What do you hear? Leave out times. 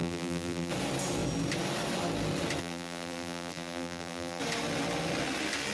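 Corded impact drill running steadily at full speed as it bores into a masonry wall.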